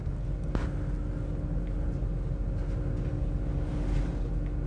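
Steady low room hum and rumble, with a faint steady tone above it and a single sharp click about three quarters of a second in.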